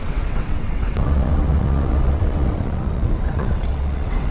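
Double-decker tourist bus driving along, a steady low rumble of engine and road heard from its open upper deck.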